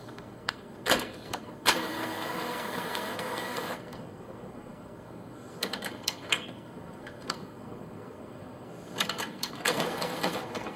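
Epson Artisan 700 inkjet printer mechanism working: scattered clicks and clacks, a two-second stretch of motor whirring about one and a half seconds in, and a steady motor whine that starts near the end.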